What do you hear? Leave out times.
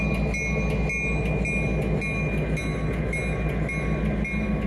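BN 3613 diesel switcher locomotive running and pulling cars close by, its engine swelling as it passes.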